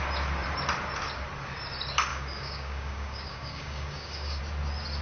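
A young chick peeping repeatedly: short, high, falling peeps about two a second. There is a sharp tap about two seconds in.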